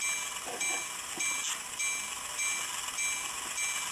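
Locomotive bell from a Digitrax SDN144K1E sound decoder, played through the small speaker of an N scale Kato U30C model. It rings steadily at just under two strikes a second, each ring fading before the next.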